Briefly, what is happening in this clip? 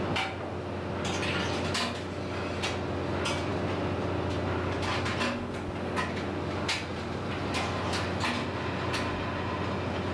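Irregular sharp metallic clinks and clanks of steel longline hooks and gear being handled against metal, over the steady low hum of the fishing boat's machinery.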